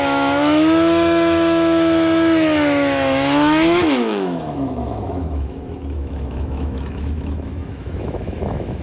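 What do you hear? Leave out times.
Drag-racing sport bike's engine idling.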